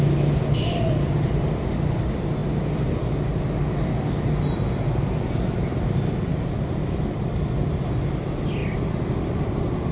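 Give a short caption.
Spotted doves cooing.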